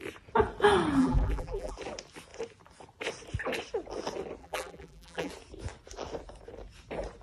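French bulldog puppies moving about: light scratching, shuffling and clicking sounds, with a short falling whine about a second in.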